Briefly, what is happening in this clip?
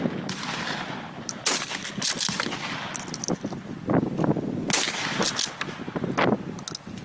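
Repeated gunshots at a shooting range: a 20-gauge pump-action shotgun firing buckshot, amid many other guns firing irregularly along the firing line.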